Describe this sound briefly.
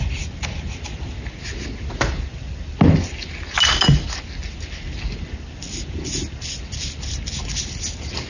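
Bristle paint brush scrubbing liquid rust neutralizer onto rusty steel leaf-spring bushing washers and cup retainers: a faint scratchy rubbing that comes and goes in spells.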